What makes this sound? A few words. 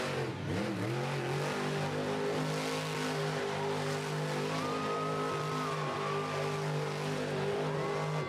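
monster truck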